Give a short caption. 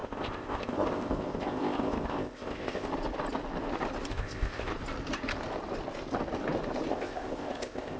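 Santa Cruz Bullit electric mountain bike rolling fast down a dirt trail: knobby tyres on dirt and leaves, with the bike clattering and rattling over bumps, louder and softer in waves as the terrain changes.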